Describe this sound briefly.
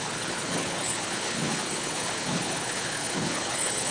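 Heavy diesel truck engine running steadily at low revs, a low continuous hum.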